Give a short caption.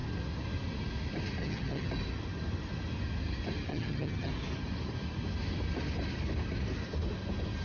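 A freight train of tank cars rolling past close by: a steady rumble of steel wheels on rail, with a clickety-clack of wheels over the rail joints.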